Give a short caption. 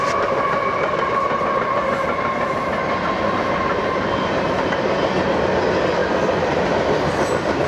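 Union Pacific freight train rolling past close by: steel wheels clattering over the rail with a steady, high-pitched wheel squeal.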